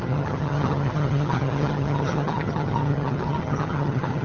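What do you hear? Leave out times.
Truck engine running steadily with tyre and road noise, heard from inside the cab while driving along.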